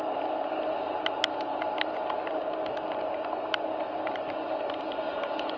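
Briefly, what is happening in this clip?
Boeing 747-400 freighter's four jet engines running at idle as it holds on the runway: a steady hum with a low steady tone under it, and scattered sharp ticks.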